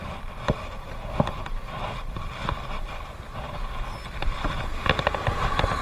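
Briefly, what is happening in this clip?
Riding noise from a bicycle on a tarmac road: wind rumble on the microphone and tyre noise, with sharp clicks and knocks every so often as the bike rattles over the road surface.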